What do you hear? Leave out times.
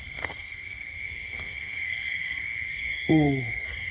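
Chorus of field insects: a steady high-pitched buzz held throughout.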